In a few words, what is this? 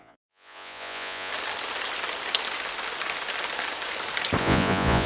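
rain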